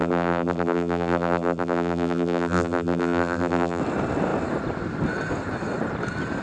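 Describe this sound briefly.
Steady rush of wind and road noise from a bicycle riding along a paved city road, with a faint thin steady whine running through it.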